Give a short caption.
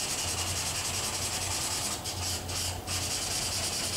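Drawing crayon rubbing back and forth on a large sheet of paper, laying in shading with quick continuous strokes that pause briefly a few times. A steady low hum runs underneath.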